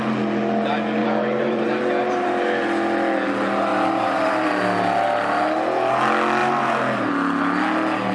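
Jet sprint boat's supercharged 406 cubic inch Chevrolet V8 running hard through the course, its pitch dipping and climbing again several times as the driver comes off and back on the throttle through the turns, with the deepest dip about six and a half seconds in.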